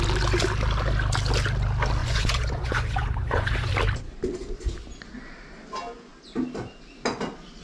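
Water running and splashing down a narrow earthen irrigation channel, a dense steady noise that cuts off abruptly about four seconds in. After that it is much quieter, with a few scattered light clicks and short chirps.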